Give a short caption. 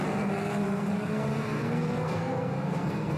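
Engines of a pack of 1600cc autocross cars racing, several engines revving up and down at once and overlapping as the cars go through the corner and pass.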